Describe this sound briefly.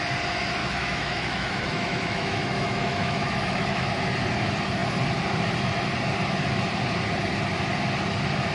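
UV curing machine on a cabinet-door painting line running: a steady, constant machine hum over an even rushing noise from its conveyor and lamp section.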